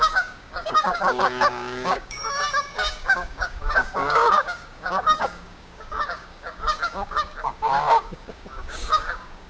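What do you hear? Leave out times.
Canada geese honking over and over in agitation, call after call.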